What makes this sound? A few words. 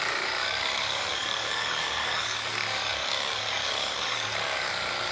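reciprocating saw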